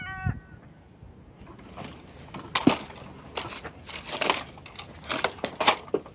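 Rustling and crinkling of packets and rattling of small items as someone rummages through an open case of veterinary supplies, with a few sharp clicks. Just at the start, a brief high-pitched animal call.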